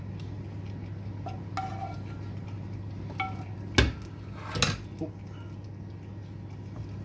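Cookware knocking and clinking: a spatula tapping vegetables off a frying pan into a saucepan. There are a few sharp knocks, some with short ringing tones; the loudest comes about four seconds in, with another a second later. A steady low hum lies under it.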